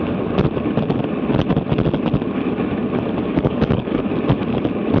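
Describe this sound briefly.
Wind rushing over the microphone of a bicycle-mounted action camera at about 25 mph: a loud, steady rushing noise full of sharp crackling pops.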